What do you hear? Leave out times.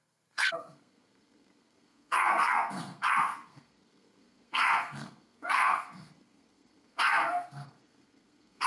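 Yorkshire terriers barking in separate short barks. A few sharp yaps come first.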